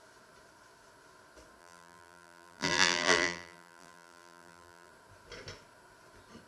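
A loud, brief clatter about two and a half seconds in, then two lighter knocks of china plates being set onto a stack on a wooden table.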